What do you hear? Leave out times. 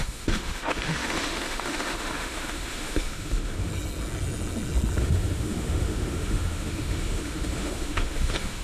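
Mountain bike riding over a dirt singletrack trail: tyres crunching and the bike rattling, with a sharp clatter over bumps now and then. A low rumble underneath sounds like wind on the microphone.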